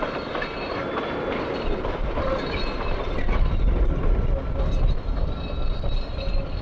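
Train running along the track: a steady rumble of wheels and rails that gets louder about one and a half seconds in.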